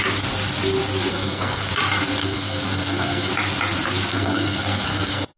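Chopped tomato, small onions and garlic sizzling steadily in oil in a clay pot, stirred with a wooden spatula, with a few faint taps along the way: the tomato is being fried down until it softens and mashes. The sound cuts off abruptly just before the end.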